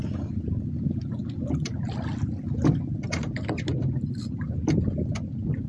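Steady low rumble of wind and water around a small wooden boat at sea, with scattered light knocks and clicks.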